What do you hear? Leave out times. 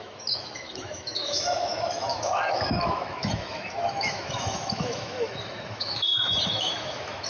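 Basketball game sounds on a hardwood gym court: the ball bouncing.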